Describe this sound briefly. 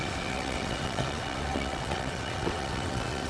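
Class 66 diesel locomotive's two-stroke V12 engine running under power as the train of coaches passes.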